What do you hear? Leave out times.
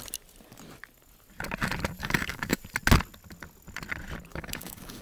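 Handling noise from a camera being taken off and set down on rock.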